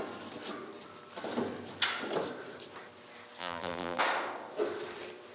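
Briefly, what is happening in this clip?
Loose sheet-steel body panel clanking and knocking against a car's metal body shell as it is held and pressed into place by hand: a series of separate knocks with short metallic ringing.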